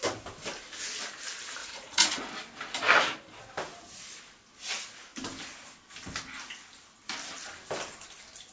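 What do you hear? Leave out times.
Hands rubbing salt and olive oil into the skin of a raw whole turkey: irregular slick rubbing and patting strokes.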